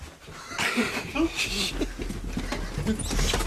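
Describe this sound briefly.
A person panting and making voice sounds without words, over the knocks and rustle of a camera carried in a hurry.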